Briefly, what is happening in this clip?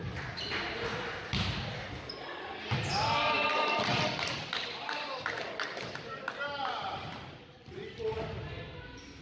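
A volleyball rally in a gymnasium: sharp slaps of a volleyball being hit and bouncing, each echoing through the large hall.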